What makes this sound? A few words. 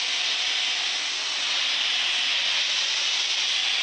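vacuum cleaner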